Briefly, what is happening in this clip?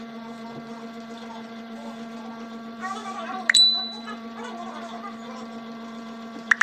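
A steady electrical hum underneath faint eating noises.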